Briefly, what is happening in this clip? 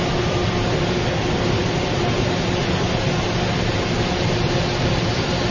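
Pietro Carnaghi ATF-14 TM CNC vertical turn-mill center running with a milling tool in its head: a steady hiss with a faint hum under it.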